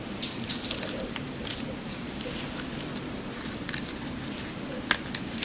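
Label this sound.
dressing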